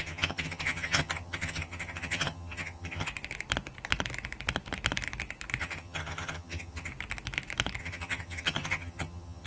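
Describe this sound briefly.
Continuous typing on a Royal Kludge R75 mechanical keyboard fitted with lubed RK Brown tactile switches: a dense run of keystroke clacks, with a couple of brief pauses.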